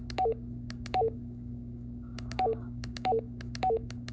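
Baofeng BF-18H handheld radio giving keypad beeps as its arrow keys are pressed to scroll through the menu: about seven short two-note beeps, a higher note dropping to a lower one, each led by the click of the key, over a low steady hum.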